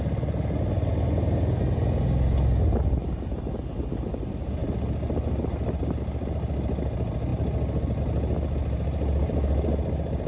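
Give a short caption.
A vehicle's engine running with low road rumble.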